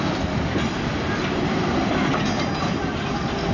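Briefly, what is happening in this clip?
Freight train wagons rolling past, their wheels rumbling steadily with a few sharp clicks over the rail joints.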